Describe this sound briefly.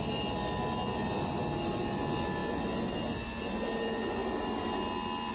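HSD ES919 10 hp spindle motor on a CNC router, with a steady machine hum under it.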